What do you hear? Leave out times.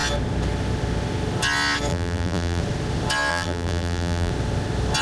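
Table saw with a dado blade running steadily, cutting box-joint fingers in a wooden side board.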